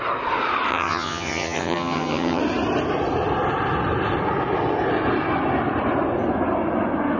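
Frecce Tricolori Aermacchi MB-339 jet trainers, single-turbojet, flying low overhead as the formation breaks apart in a bomb-burst. A loud jet roar comes on at once and sweeps down in pitch about half a second in, then holds loud while its pitch rises and falls in long waves as the jets pass and spread out.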